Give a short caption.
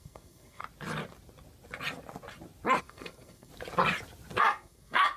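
A puppy barking in a string of short, high-pitched yaps.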